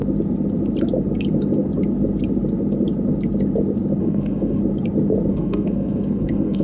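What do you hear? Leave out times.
Steady low hum with water bubbling and many small scattered clicks, the running sound of an aquarium's pumps and filtration.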